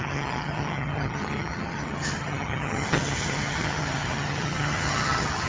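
Outdoor traffic noise: a steady rumble of road vehicles, with a vehicle's engine hum rising out of it about halfway through.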